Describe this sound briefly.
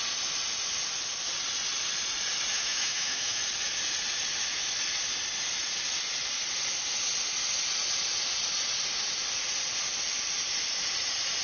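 Plasma torch of a portable CNC plasma cutting machine cutting through sheet metal: a loud, steady high hiss of the arc and its gas jet.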